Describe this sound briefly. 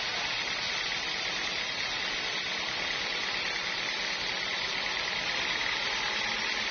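Band sawmill running steadily, its blade sawing lengthwise through a squared teak beam with a constant high whine over a steady machine noise.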